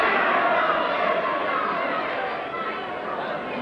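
Wrestling crowd in the hall chattering and calling out, many voices blended together, slowly dying down.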